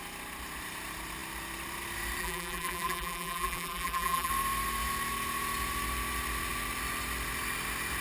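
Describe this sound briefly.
Go-kart engine heard from onboard.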